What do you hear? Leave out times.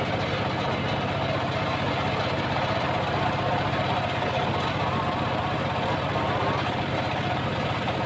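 Homemade engine-driven circular sawmill running steadily, its blade spinning as a mahogany log is fed along the table into it, with a steady whine over the engine noise.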